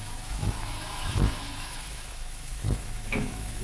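Philips-Miller optical film recorder running with its motor and suction switched on for a sapphire cutter test: a steady low hum with a few faint knocks, under the hiss and crackle of the 1942 recording.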